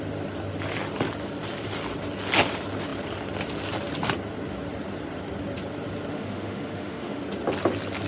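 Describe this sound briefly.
Rustling and crinkling as something is handled, in two spells.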